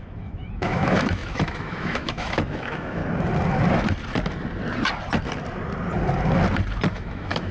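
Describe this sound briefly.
Skateboard wheels rolling over rough asphalt, with a dozen sharp wooden clacks of the board's tail popping and the board landing, several coming in quick pairs.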